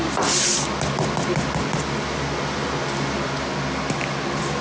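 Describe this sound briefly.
Brass-bristle hand brushes scrubbing wet saltillo terracotta tile in rapid back-and-forth strokes, with occasional sharp knocks of a brush against the tile, over a steady low hum. The scrubbing is stripping old sealer and whitewash out of the tile and grout.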